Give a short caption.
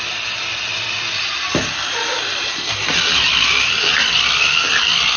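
Small battery-powered DC motor and plastic gearbox of a toy tumbling robot running steadily, a whirring with a ratcheting gear clatter. Scattered sharp knocks come as the robot's plastic arms and legs strike the floor while it flips over.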